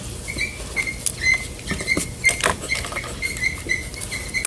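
Dry-erase marker squeaking against a whiteboard in short strokes as a word is written, with two sharp clicks near the end.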